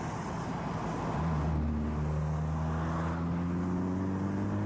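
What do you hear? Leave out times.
Road vehicle driving.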